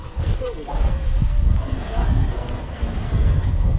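Wind rumbling on the microphone of a camera on a moving mountain bike, a steady low buffeting, with a brief laugh about a second in.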